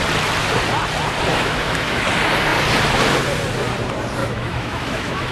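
Sea surf washing on the beach: a steady hiss of waves that swells about halfway through, with a low steady hum underneath.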